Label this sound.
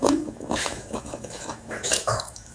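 clay eating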